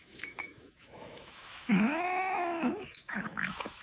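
A domestic ginger cat gives one drawn-out complaining meow, about a second long, rising then falling in pitch, while its mouth is held open. Faint small clicks come before it.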